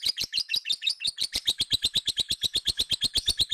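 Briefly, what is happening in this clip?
Lovebird ngekek: a few short single chirps.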